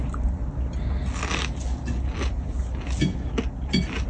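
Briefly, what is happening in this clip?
A person chewing and biting food close to the microphone, with scattered short clicks and crunches, over a low steady hum.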